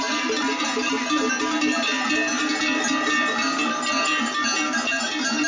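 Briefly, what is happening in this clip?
Many large cowbells on the necks of a passing herd of cattle ringing continuously, a dense jangle of overlapping bell tones at many different pitches.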